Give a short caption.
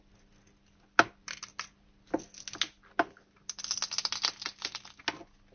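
Utility knife blade prying and scraping a glued plastic disc off the plastic top cover of a wireless charger: many scattered small clicks and cracks as the glue and plastic give way.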